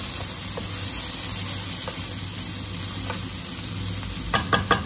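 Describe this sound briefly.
Wooden spatula stirring avial, vegetables with crushed coconut, in a non-stick pot over a gas flame: a steady sizzle with scattered scrapes and taps against the pot.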